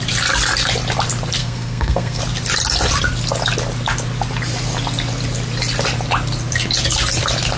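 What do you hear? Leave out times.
Close-miked ASMR sounds on a binaural microphone.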